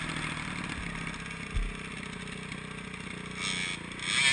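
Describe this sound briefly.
Dirt bike engine heard from the rider's helmet, revving up and easing off as the bike runs along a rough trail, with a steady rush of wind on the microphone.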